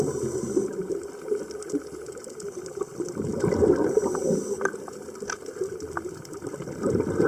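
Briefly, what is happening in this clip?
Scuba regulator breathing underwater.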